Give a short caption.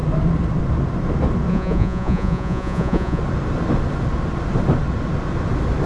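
Diesel train running on the rails: a steady low rumble with a few faint clicks.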